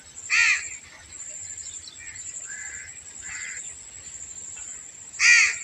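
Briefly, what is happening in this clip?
Birds calling, chiefly crows giving repeated short caws.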